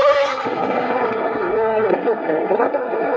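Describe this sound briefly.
V12 Formula 1 engine running at high revs with a steady high note.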